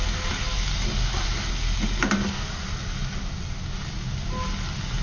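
Fenugreek leaves sizzling in hot oil in a pan while a metal spatula stirs them, with two sharp clinks of the spatula against the pan, about two seconds in and again near the end.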